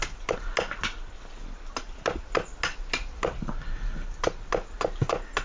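Axe chopping a point onto the end of a wooden stake: a run of sharp, crisp blows, two or three a second, each with a short woody ring.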